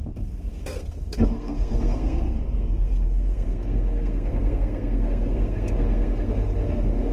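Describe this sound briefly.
Audi Sport Quattro S1 rally car's turbocharged five-cylinder engine, heard from inside the cabin.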